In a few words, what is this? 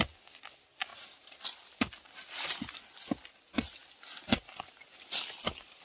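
thuds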